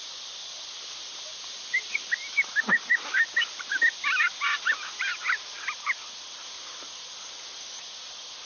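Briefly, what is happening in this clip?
Steady high buzz of insects in a grass field.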